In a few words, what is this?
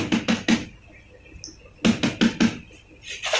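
clicking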